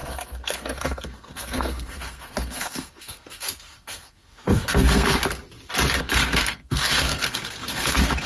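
Cardboard box and a clear plastic bag of small brass fittings being handled: crinkling plastic and rustling cardboard with a few sharp clicks, quiet at first and louder from about halfway.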